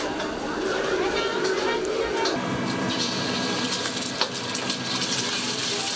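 Crowd chatter along a busy street, giving way a little before halfway to a wok on a gas burner: the steady sizzle of an egg frying in hot oil, with a steel ladle clicking against the wok.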